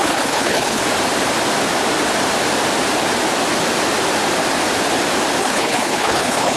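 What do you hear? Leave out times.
Loud, steady rush of a whitewater rapid, the river pouring over and around boulders.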